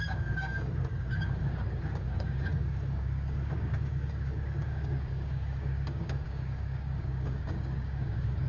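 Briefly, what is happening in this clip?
Miniature ride-on park train running along its track, with a steady low rumble from the wheels and train and scattered clicks.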